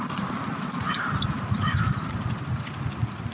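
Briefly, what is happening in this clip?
Canada geese foraging on gravelly ground, faint light clicks from their bills pecking at the grit, with a few short, soft calls.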